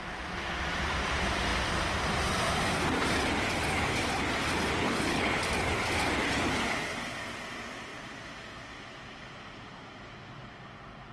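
Electric multiple-unit passenger train running past close by, its wheels clicking steadily over the rail joints, about two to three clicks a second. The sound is loudest for several seconds, then drops away quickly about seven seconds in and fades.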